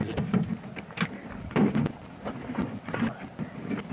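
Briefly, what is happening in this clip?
Irregular knocks, clanks and scrapes as a small sheet-steel wood stove and a copper tubing coil are handled, shifted and tipped onto their side on dirt ground.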